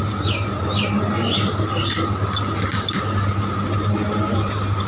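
Four quick falling chirps from a small bird in the first two seconds, then three sharp clicks about two to three seconds in, over a faint steady hum.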